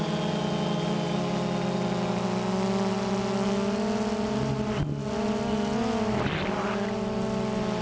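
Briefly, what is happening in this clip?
FPV drone's electric motors and propellers humming steadily, heard from the onboard camera.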